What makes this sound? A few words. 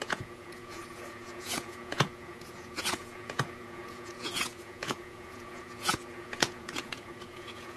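trading cards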